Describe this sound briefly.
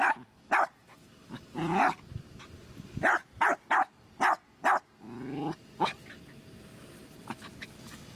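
Cairn terrier barking at a turtle in quick runs of short, sharp barks.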